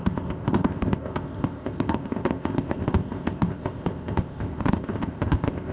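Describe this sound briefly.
Aerial fireworks shells bursting in a dense finale barrage.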